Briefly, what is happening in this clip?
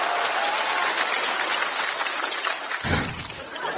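Studio audience applauding.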